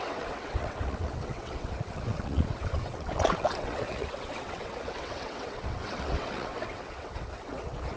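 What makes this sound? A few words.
sea waves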